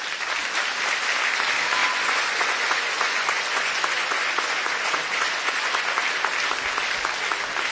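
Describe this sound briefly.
A final orchestral chord dies away.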